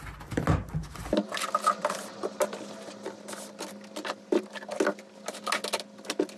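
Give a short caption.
Laptop and tablet being handled on a desk: a run of sharp taps, clicks and knocks.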